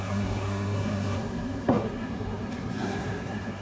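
A machine's steady low hum that cuts off about one and a half seconds in, followed about half a second later by a single light knock.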